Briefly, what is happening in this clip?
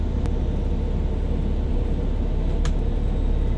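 Cabin noise of a 2013 New Flyer XDE40 diesel-electric hybrid bus (Cummins ISB6.7 engine with BAE Systems HybriDrive) under way.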